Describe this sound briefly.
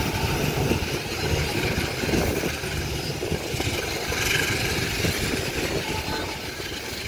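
Diesel locomotive approaching and running past.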